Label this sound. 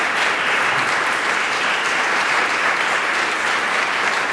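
applause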